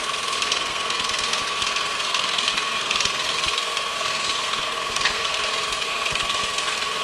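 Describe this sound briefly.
Home-movie film projector running: a steady mechanical clatter from the film transport, with a constant whine underneath.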